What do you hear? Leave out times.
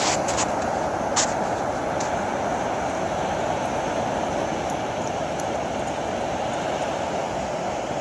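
Ocean surf breaking on a sand beach: a steady, unbroken rush of noise.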